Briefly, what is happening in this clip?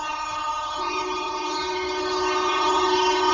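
Indian Railways electric freight locomotive sounding one long blast on its horn as it approaches.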